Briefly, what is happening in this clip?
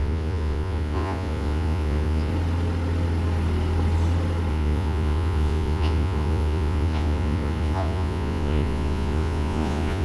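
Mini excavator's diesel engine running steadily while its bucket digs a trench.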